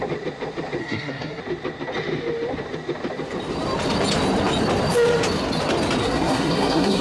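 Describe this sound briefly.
Narrow-gauge steam train heard from the locomotive's cab, running over points and along the platform with rhythmic wheel clatter on the rail joints.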